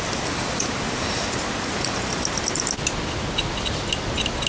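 Light plastic clicks and ticks from a plastic model wagon being handled and rubbed with a cotton bud. There is one click about a second in, a quick cluster just before halfway, and a run of small ticks near the end, over a steady low hiss.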